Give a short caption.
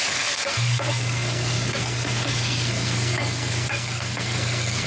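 Bacon and spaghetti sizzling in a frying pan as they are tossed with metal tongs, with scattered clicks of the tongs against the pan over a steady low hum.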